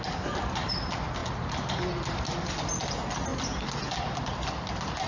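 Hooves of the horses pulling a white horse-drawn hearse, clip-clopping in a quick, irregular run of sharp strikes.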